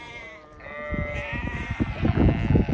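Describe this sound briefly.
A flock of sheep bleating, many overlapping calls one after another.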